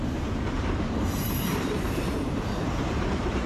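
Double-stack intermodal freight train's well cars rolling past: a loud, steady rumble of steel wheels on rail, with a high wheel squeal about a second in and again near the end.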